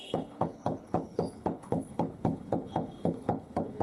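A stirring tool knocking against an iron kadai in a steady rhythm of about four strokes a second as the sugar and jaggery syrup for gajak is beaten.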